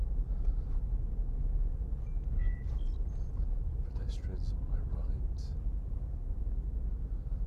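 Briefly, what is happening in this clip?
Car interior noise while driving slowly on a residential road.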